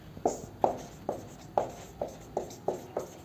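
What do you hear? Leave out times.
Marker pen writing on a whiteboard.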